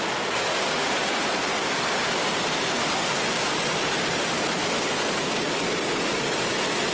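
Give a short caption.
Freight train hauled by an E6ACT electric locomotive passing close.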